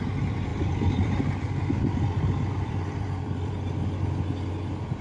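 Kubota DC105X combine harvester's diesel engine running steadily as the tracked machine creeps down a bank, with a few short knocks in the first couple of seconds.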